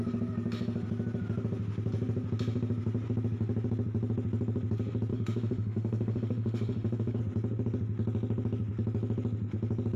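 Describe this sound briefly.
Suzuki Satria FU 150 single-cylinder four-stroke engine idling through an aftermarket slip-on exhaust, its BRT Juken 5 ECU set for 'timing kuda', the Thai-style uneven, loping idle. The beat pulses irregularly, with occasional sharp cracks.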